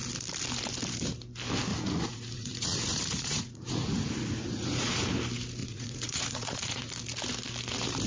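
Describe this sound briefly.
Vacuum cleaner sucking up crunchy dirt and debris: irregular crackling and crunching bursts over the steady low hum of the motor.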